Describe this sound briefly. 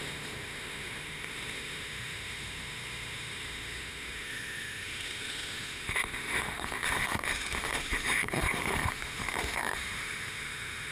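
Steady ride noise of a motorbike taxi in city traffic heard from the pillion seat: engine, road and wind blending into a constant rush.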